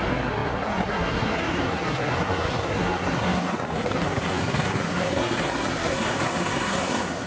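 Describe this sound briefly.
Two Black Hawk military helicopters flying low overhead.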